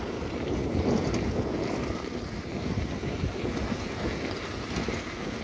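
Wind buffeting the microphone: a continuous, gusting low rumble.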